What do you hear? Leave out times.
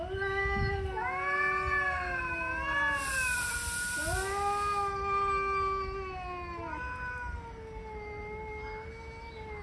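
Two male cats yowling at each other in an angry standoff: long, wavering caterwauls that rise and fall in pitch, the two voices overlapping.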